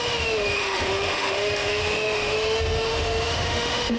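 Electric hand mixer running steadily, its beaters working dry ingredients into cookie dough, with a motor whine that wavers a little in pitch. Near the end the whine dips briefly in pitch, then picks up again.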